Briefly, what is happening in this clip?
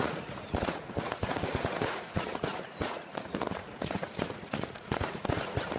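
Fireworks going off in a dense, continuous barrage: many overlapping bangs and crackles follow one another without a pause.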